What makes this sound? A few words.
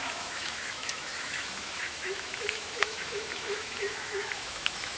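animal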